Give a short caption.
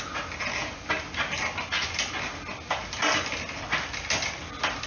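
Wires rustling, with small scattered clicks and taps, as a bundle of fluorescent light fixture wires is handled overhead.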